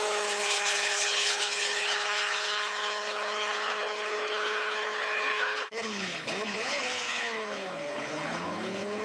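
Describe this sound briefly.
A Simca Rallye III race car's engine is held at high revs.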